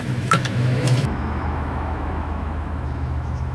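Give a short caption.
A run of quick clicks and crackling that thins to scattered clicks.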